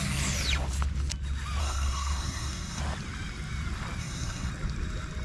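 A cast with a baitcasting reel: the spool whirs as line pays out, its pitch falling over about a second, then a single sharp click. A faint wavering call follows about one and a half seconds in, over a low steady rumble.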